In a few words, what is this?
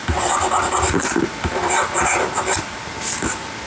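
pen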